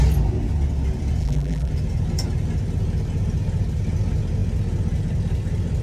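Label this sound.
truck engine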